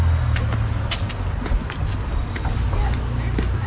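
Footsteps and scattered light clicks as people climb porch steps, over a steady low rumble on the microphone.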